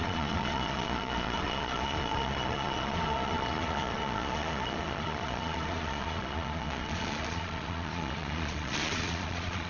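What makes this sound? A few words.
freight train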